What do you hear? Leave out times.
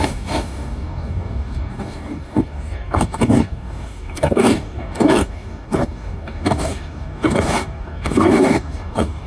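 Shovel scraping and rasping through dry cement mix in a steel wheelbarrow pan.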